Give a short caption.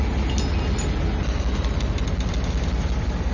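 Steady low rumble of a railway locomotive engine, laid on as a background track.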